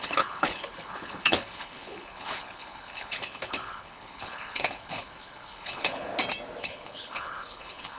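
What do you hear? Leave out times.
Brass Optimus 415 paraffin blowtorch being taken apart by hand: many short metallic clinks, taps and scrapes as its burner parts and tools knock against each other and the metal-topped bench.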